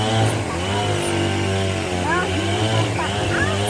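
A steady low drone like a running motor, with a person's voice rising and falling over it.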